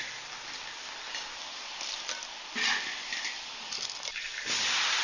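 Clams stir-frying in a large iron wok: a steady sizzle with a metal spatula scraping and clinking against the wok every second or so. Near the end a louder, steady hiss takes over.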